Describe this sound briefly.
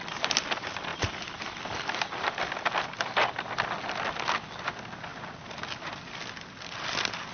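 A large sheet of printed paper rustling and crackling as it is unrolled off a roll and wrapped around a tree trunk: dense, irregular crinkling that swells and eases in waves.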